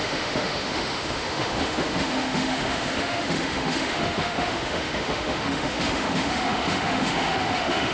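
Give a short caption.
Two coupled ICE-T electric tilting trainsets rolling past slowly as they depart, wheels clicking steadily over rail joints and points, with a faint steady tone under the running noise.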